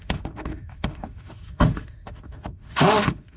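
A few knocks and a thunk of tool and hand contact against the wooden blocks and underbody, then a brief burst from a cordless driver about three seconds in, as it is brought to a side-skirt screw.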